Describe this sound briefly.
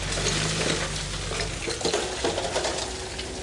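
Heavy equipment's diesel engine running low under a dense crackling, crunching noise with scattered sharp clicks.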